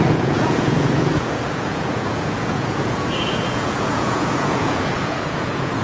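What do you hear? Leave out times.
Busy city street traffic of motor scooters and cars: a continuous wash of small engines and tyre noise.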